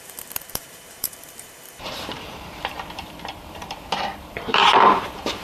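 A hand tool working on electrical wire: two sharp clicks about half a second in, then handling rustle with small clicks, and a louder snip near the end as the cable is cut into to tap a feed.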